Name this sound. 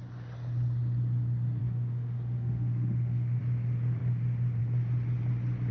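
motor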